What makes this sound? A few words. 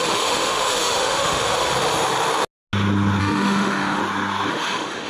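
turboprop aircraft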